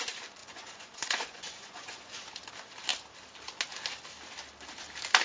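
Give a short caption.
Sticky packing tape being peeled and ripped off a packaged light kit, with crinkling of the wrapping: an irregular run of crackles and short rips.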